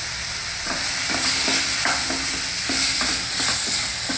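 Tomato and brinjal pieces sizzling in oil in a stainless steel kadai. From about a second in, a wooden spatula stirs them, scraping repeatedly against the steel pan.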